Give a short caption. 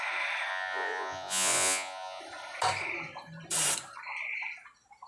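Airbrush spraying paint in short hissing bursts, mostly in quick groups of two or three.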